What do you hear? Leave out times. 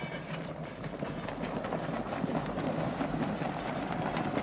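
A team of two mules walking with clopping hooves while dragging a heavy tractor tire over gravel and dirt, a gritty scraping rumble full of small clicks.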